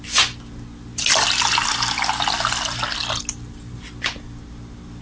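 Water poured into a stainless steel pot of washed glutinous rice, splashing for about two seconds and tailing off, with a few light knocks before and after the pour.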